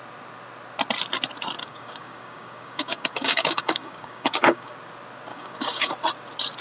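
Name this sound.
shrink-wrap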